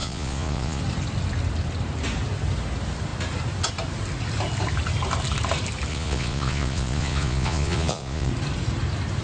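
Metal ladle scraping and clinking against a steel wok as fried short noodles are stirred and scooped out, a few sharp clinks scattered through, over a steady low rumble.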